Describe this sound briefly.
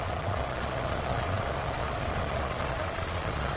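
Fordson Super Major tractor's four-cylinder diesel engine running at a steady low speed as it drives slowly past.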